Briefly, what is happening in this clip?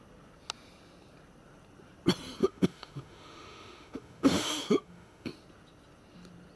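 A man coughing.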